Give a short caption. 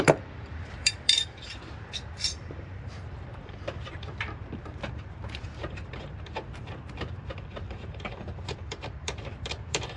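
Hand tools and metal fittings clinking and clicking in scattered taps as the bottom line is worked off an A/C evaporator.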